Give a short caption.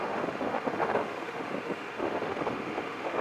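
Backhoe loader's diesel engine running while its bucket digs into and scrapes broken concrete and rubble, with repeated knocks and clatter throughout.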